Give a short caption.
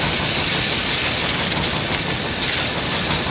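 Motorized Trackmaster toy trains running on plastic track.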